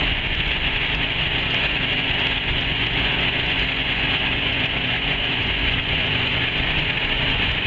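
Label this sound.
outboard motor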